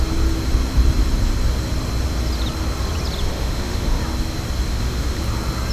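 Outdoor background at the pilot's spot: an unsteady low rumble with a faint steady hum, and a few short, faint high chirps, a cluster about two and a half seconds in and one more near the end.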